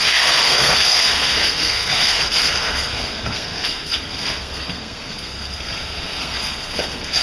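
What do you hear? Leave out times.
Irregular scuffing and rustling of a caver climbing through a tight rock passage, with oversuit and boots scraping on wet rock.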